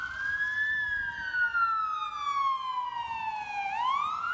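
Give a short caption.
Fire truck sirens responding.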